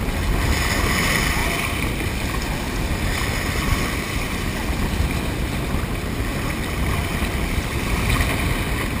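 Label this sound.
waves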